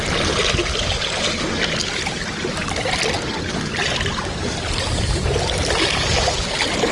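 Wind rumbling on the microphone, with water lapping at the lake's edge and a few faint ticks from handling the rod.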